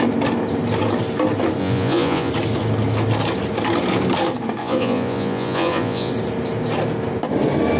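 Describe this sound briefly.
Empty plastic water bottles being handled and cut with a knife: plastic crinkling and knocking, with scattered short scrapes and clicks as the blade works through the thin plastic.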